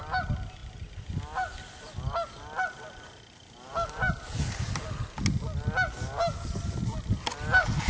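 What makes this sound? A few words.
goose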